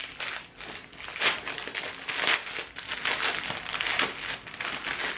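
Packaging of a makeup sponge set being handled and opened, with irregular crinkling and rustling throughout.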